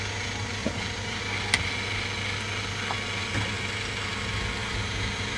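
K'nex ball machine running: a steady whir and rattle from its motor-driven lifts, with a sharp click about one and a half seconds in and a few fainter ticks, like balls knocking on the plastic track.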